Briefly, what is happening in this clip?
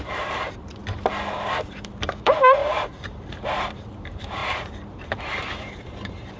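Steel hand auger (a Scotch-eyed barrel auger) being turned and worked back out of a freshly bored hole through a wooden rail.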